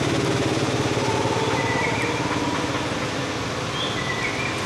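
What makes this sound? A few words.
vehicle engine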